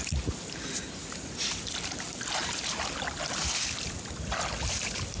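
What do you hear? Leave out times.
Wind rumbling on the microphone, with light splashing and sloshing of feet wading through shallow water. A few louder knocks come just after it starts.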